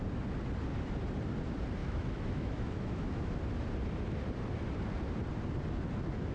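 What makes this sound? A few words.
wind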